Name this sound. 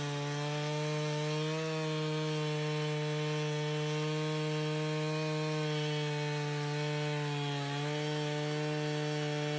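chainsaw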